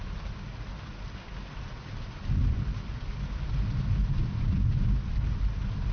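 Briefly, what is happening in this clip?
Heavy rain falling with a steady hiss.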